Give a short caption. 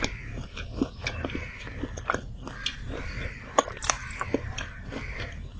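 Close-miked chewing and biting of a fried samosa (singhara): wet mouth sounds with irregular sharp crunches and crackles of the crisp pastry shell.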